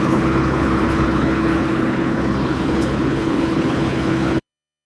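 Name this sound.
engine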